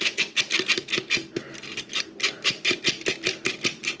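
Rapid, even scraping strokes of a kitchen utensil working ingredients in a mixing bowl, about six strokes a second.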